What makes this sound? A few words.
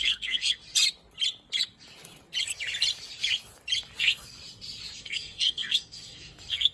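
budgerigar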